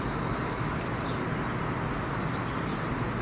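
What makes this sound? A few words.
locomotive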